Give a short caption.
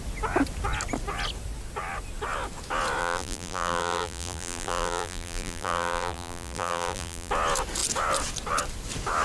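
Meerkats calling during a territorial clash between rival groups: many short, rapid chattering and growling calls one after another.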